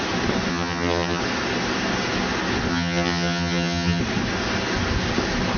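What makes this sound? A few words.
firework fountain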